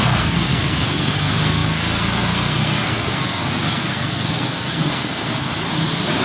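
Steady background noise: a low hum under an even hiss, with no distinct events.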